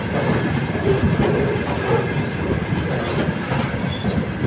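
Freight train of tank wagons rolling past, wheels clacking over the rail joints; the last wagon goes by near the end.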